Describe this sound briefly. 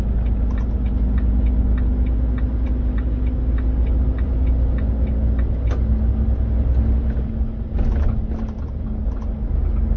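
Volvo FH truck's diesel engine running steadily under way, heard from inside the cab.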